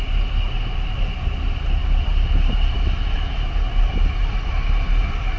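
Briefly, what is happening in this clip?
A boat's engine running with a steady low rumble, along with wind buffeting the microphone.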